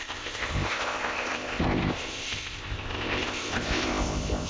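Mountain bike rolling down a dirt jump line: wind rushes over the microphone and the tyres rumble, growing louder as the bike picks up speed, with a few low thuds along the way.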